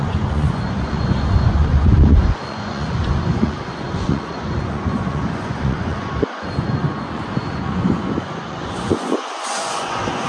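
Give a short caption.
Wind buffeting the microphone: a gusty low rumble that surges and drops in bursts, with a faint thin tone coming and going above it.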